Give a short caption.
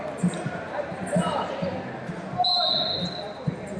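Echoing wrestling-arena sound: thuds of bodies and feet on the mat and voices shouting around the hall.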